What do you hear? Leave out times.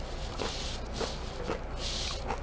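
Close-up of a person chewing food with lips closed: irregular wet mouth clicks and smacks.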